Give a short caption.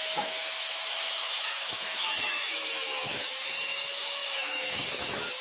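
Electric angle grinder cutting through the sheet steel of an old car cowl panel.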